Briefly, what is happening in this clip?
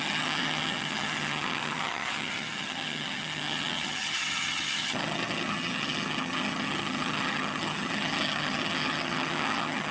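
Medical helicopter running on the ground with its rotors turning.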